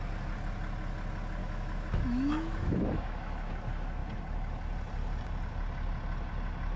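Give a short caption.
Duramax diesel engine of a GMC Sierra pickup idling steadily.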